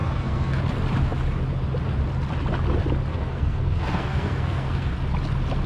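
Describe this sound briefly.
Wind on the microphone and sea water washing against the rocks, over a steady low hum.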